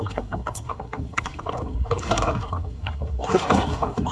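Hands sloshing water in a bass boat's livewell while grabbing a fish, with scattered knocks and clicks against the tank and a louder splashy stretch near the end.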